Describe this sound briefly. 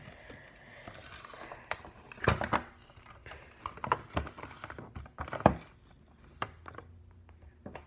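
Hard plastic toy capsule being handled as a doll is put back inside: irregular clicks, taps and knocks of plastic parts and hinged clear panels.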